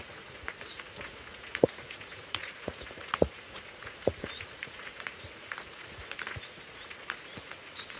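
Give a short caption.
Light rain: scattered drops ticking irregularly close by, over a faint steady hiss.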